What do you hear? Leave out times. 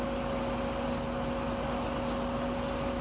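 Firewood processor running with a steady, even hum.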